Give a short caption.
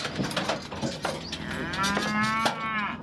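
Heifers bawling at a cattle squeeze chute: two long moos that rise and fall.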